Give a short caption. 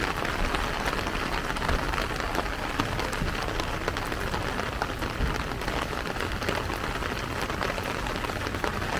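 Steady rain falling on a plastic umbrella: an even hiss made of many small, close-spaced drop hits.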